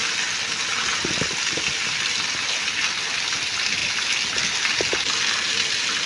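Heavy rain falling on a wet paved lane and puddles: a steady hiss.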